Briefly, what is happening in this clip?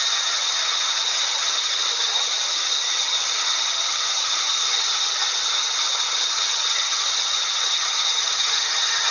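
Sawmill vertical band saw cutting lengthwise through a slab of wood: a loud, steady hissing whine with a high, unwavering tone.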